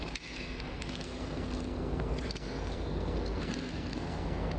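Metal rope-access hardware (carabiners, pulleys and a hand ascender) clinking and clicking repeatedly as rope is worked through a haul system, over a steady rustling noise.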